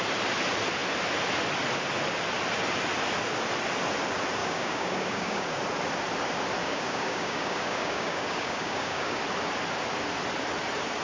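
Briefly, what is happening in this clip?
Steady rushing noise on the open deck of a moving cruise ship: wind over the microphone mixed with water rushing along the hull.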